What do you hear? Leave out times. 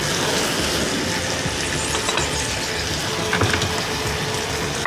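A pan of strawberries sizzling steadily on the hob while being stirred, with a few light clicks of a utensil against the pan.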